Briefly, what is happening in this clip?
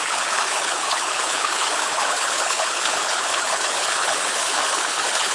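Stream water rushing through a narrow rock channel, a steady whitewater rush.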